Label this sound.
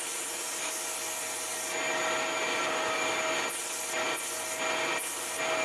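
disc sander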